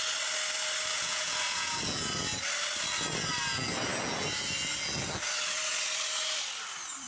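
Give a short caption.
Electric angle grinder's disc cutting into rusty rectangular steel tube in repeated passes, with the motor's steady whine between passes.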